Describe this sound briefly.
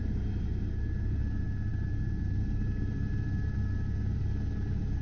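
Helicopter running steadily: a loud, unbroken low rumble with a faint steady whine above it.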